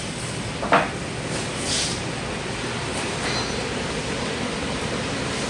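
ECM blower motor in an HVAC air handler running steadily with a whoosh of moving air as it ramps up to first-stage cooling speed. A single short click sounds about half a second in.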